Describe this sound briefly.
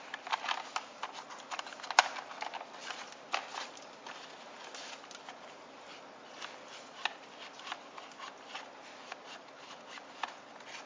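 Hard plastic toy cars handled and wiped with a cloth: irregular clicks and knocks of the plastic body and wheels.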